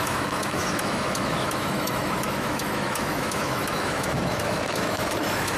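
Steady mechanical ticking, about three evenly spaced clicks a second, over a low background hum inside a parked car.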